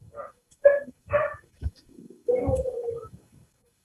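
A dog barking: a few short barks in the first two seconds, then a longer, drawn-out one.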